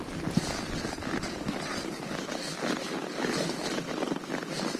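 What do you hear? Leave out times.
Horses walking on a rocky trail, their hooves knocking and scraping irregularly on rock and gravel.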